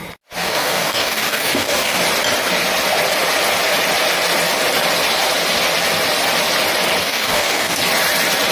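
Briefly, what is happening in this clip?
Masala paste sizzling in hot oil in a metal kadhai while a metal spatula stirs and scrapes it, giving many short sharp clicks over a steady hiss.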